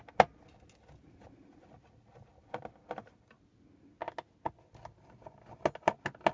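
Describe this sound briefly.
Small screws being unscrewed by hand with a screwdriver from the plastic bottom cover of a rugged laptop: clusters of light clicks and scrapes as the driver turns, with sharp metallic clinks as loose screws are set down on a pile of screws.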